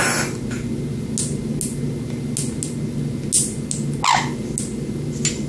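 Sun conure chewing, its beak making faint scattered clicks, with one short falling squeak about three and a half seconds in.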